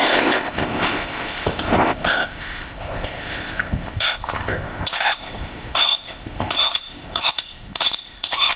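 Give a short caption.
Spoon and ceramic dishes clinking sharply again and again, each clink ringing briefly.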